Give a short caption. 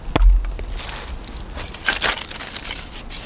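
Hatchet splitting kindling on a wooden stump: a run of sharp chops and cracks as thin sticks split off, some in quick clusters.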